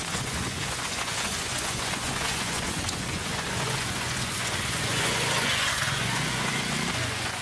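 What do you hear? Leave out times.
Steady rain falling on hard surfaces, with a low, steady hum underneath.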